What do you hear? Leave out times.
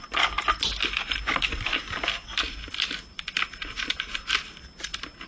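Small parts being handled by hand: light clicks and clinks of metal wire terminals, plastic and cable.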